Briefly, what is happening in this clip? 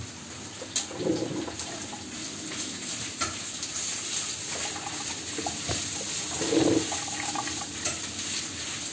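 Vestel grind-and-brew drip coffee maker heating and passing water through on its first rinse cycle: a steady hiss with a few short gurgles.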